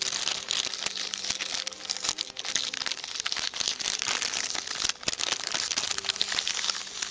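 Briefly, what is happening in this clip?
A paper sticker sheet and its backing paper crinkling and rustling as it is handled and peeled close to the microphone, full of small crackles.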